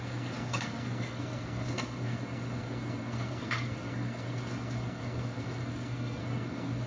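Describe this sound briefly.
Scattered clinks and clatters of china plates, a metal sauté pan and tongs being handled during plating.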